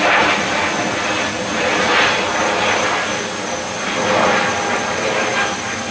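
Storm wind rushing in gusts that swell and fade about every two seconds, the strongest just after the start, over a faint steady high whine.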